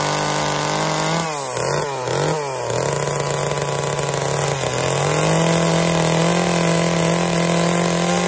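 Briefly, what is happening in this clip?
Gas chainsaw running under load as it cuts into a wooden carving.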